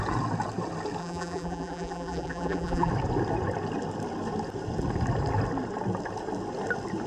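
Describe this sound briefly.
Scuba divers' exhaled air bubbles heard underwater.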